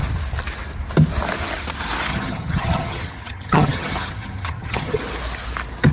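Wet clay-and-straw mud being churned with a hoe in a wheelbarrow: sloshing, squelching strokes, with three sharp louder strokes about two and a half seconds apart.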